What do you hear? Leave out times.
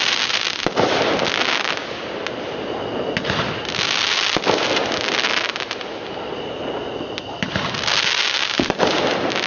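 A fireworks cake firing a long run of shots, one after another: sharp bangs.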